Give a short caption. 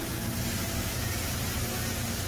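Hot oil and beef patties sizzling in a commercial kitchen's deep fryer and on its flat-top griddle, a steady hiss over a steady low hum.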